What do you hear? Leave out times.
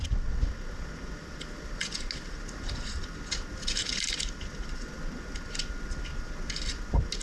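Gloved hands wrapping tape around a cable, with small clicks and rustles of the tape and gloves.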